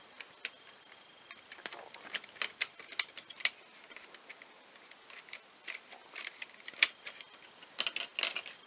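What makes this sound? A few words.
LEGO gun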